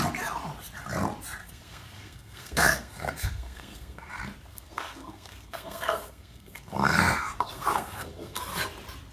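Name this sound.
dog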